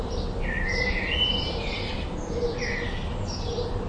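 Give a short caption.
Birds chirping.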